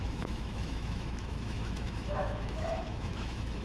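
A red sparkler burning with a faint, steady hiss, broken by one sharp click about half a second in. Two short barks come around two and a half seconds in.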